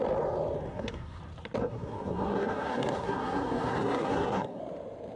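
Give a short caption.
Skateboard wheels rolling on concrete, broken by many sharp clacks and impacts of the board on the ground.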